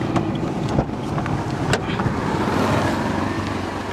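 A car engine running steadily at idle, with wind noise on the microphone and a few sharp clicks in the first two seconds.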